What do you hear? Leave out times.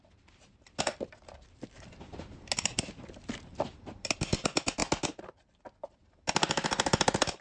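Claw hammer striking a chisel into dried chaga mushroom (Inonotus obliquus, the birch conk) on a wooden board, in quick flurries of rapid blows with short pauses between, chipping the hard fungus apart.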